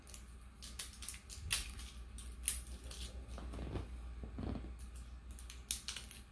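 Scattered small clicks and rustles of a new mascara tube's packaging being worked open by hand, with a few sharper clicks, the loudest about two and a half seconds in.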